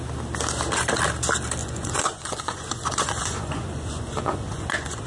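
Paperboard earbud packaging insert being handled: faint scattered rustling, scraping and sharp clicks of card as the earbuds are worked out of their slots.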